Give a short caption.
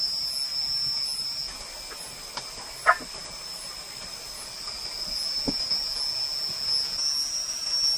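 A night chorus of crickets and other insects: a steady high trill that swells and fades in long waves.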